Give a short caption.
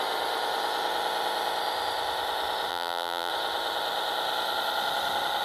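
Remote-controlled ZW370 scale wheel loader running and working: its motor and hydraulics whine steadily, the pitch rising and falling as it drives and moves the bucket.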